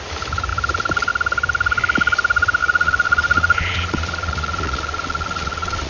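An animal's long trill: one fast, even trill on a single pitch, starting just after the beginning and stopping about five and a half seconds in, over a low rumble.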